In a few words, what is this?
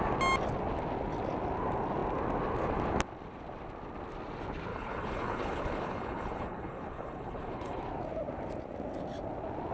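wind noise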